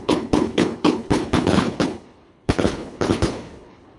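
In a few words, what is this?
fireworks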